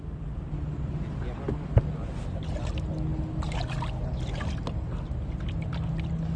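Steady low rumble on a small fishing boat on the water, with one sharp knock about one and a half seconds in.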